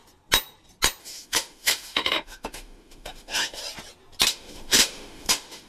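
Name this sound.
hammer on anvil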